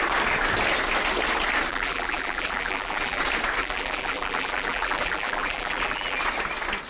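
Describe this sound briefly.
Audience applauding.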